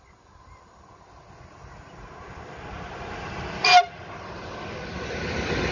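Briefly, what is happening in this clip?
Siemens Vectron (X4EC) electric locomotive hauling a freight train of covered wagons.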